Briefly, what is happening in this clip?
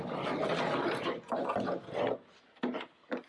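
Hollow plastic fuel tank being handled on a table.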